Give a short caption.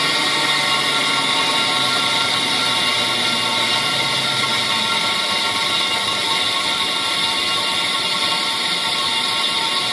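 Fidget spinner on new SKF ball bearings whirring as it coasts freely, a steady whir and hiss that slowly fades as it spins down.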